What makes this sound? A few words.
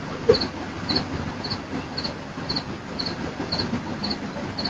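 chirping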